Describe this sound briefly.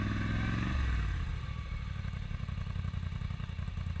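ATV engine idling close to the microphone with a rapid, even pulse.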